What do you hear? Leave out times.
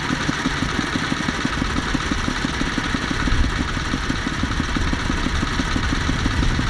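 Kubota DC-70 combine harvester running steadily as it crawls on its tracks through a muddy rice paddy.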